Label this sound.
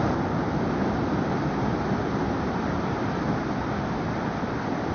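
ocean waves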